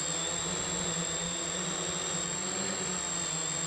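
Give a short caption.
Multirotor drone's electric motors and propellers running in flight, heard from a camera on the frame: a steady buzzing hum whose pitch wavers as the throttle changes.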